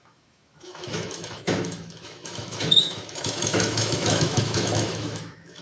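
Black domestic sewing machine stitching a seam through fabric, running from about half a second in and stopping shortly before the end.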